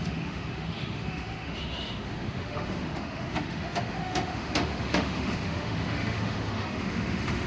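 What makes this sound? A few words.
wooden boards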